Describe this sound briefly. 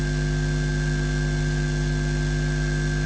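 Steady electrical mains hum with several overtones over a light hiss.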